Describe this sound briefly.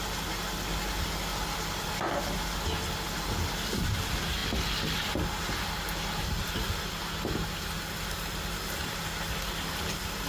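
Chicken strips frying in a non-stick pan: a steady sizzle over a low hum. A silicone spatula knocks and scrapes against the pan several times while stirring.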